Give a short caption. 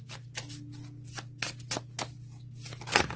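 A Baroque Tarot deck being hand-shuffled.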